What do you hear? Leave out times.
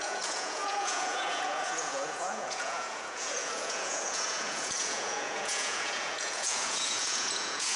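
Ball hockey play on a concrete arena floor: repeated sharp clacks and knocks of sticks hitting the plastic ball, the floor and the boards, with players' indistinct shouts and calls throughout.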